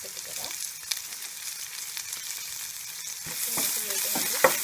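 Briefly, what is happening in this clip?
Onions, tomatoes, green chillies and spices frying and sizzling in oil in a pan, stirred with a spoon that taps and scrapes against the pan.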